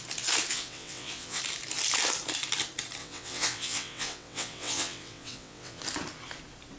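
A foil trading-card pack being torn open and its wrapper crinkled, in irregular bursts with the loudest rip about one and a half seconds in, followed by lighter crinkles and ticks as the wrapper is pulled away from the cards.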